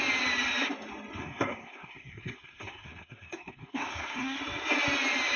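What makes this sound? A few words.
rebar bender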